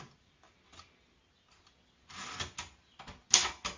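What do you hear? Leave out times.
Sperry Remington Idool portable typewriter.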